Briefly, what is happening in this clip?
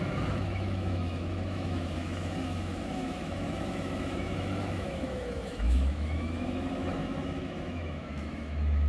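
Heavy construction vehicle's diesel engine running and revving up and down, with a few sharp knocks.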